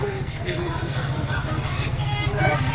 民享街, Banqiao Dist., New Taipei City - Traditional market
Traditional market, vendors peddling, traffic sound
New Taipei City, Taiwan, 25 August 2017, ~09:00